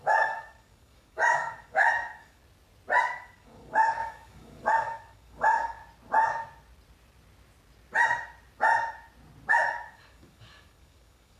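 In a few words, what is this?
dog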